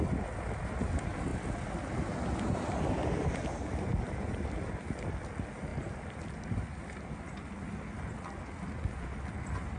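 Wind buffeting the microphone of a camera riding on a moving bicycle, a gusty low rumble, with a few light clicks and rattles from the bike.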